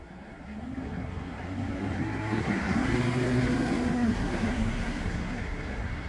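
Train passing through the station, its noise swelling to a peak about two and a half to three and a half seconds in and then slowly fading.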